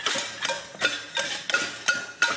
#manifencours 20:00 - 20:15 bruit contre la loi78